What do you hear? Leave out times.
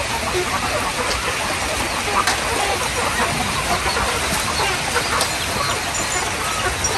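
Chickens clucking in short, scattered calls over a steady background hiss.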